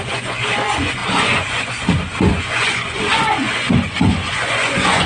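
Hand tool scraping and knocking against a rough concrete wall, with three sharp knocks: one about two and a half seconds in and two close together about four seconds in.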